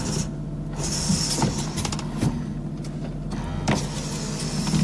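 Electric rear-window sunshade of a Mercedes W210 E320 retracting: its small motor hums steadily as the shade lowers, with a few sharp clicks from the mechanism.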